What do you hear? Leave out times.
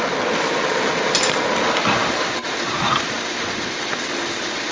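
Oxy-acetylene torch hissing steadily as it heats a steel rivet on a spatula.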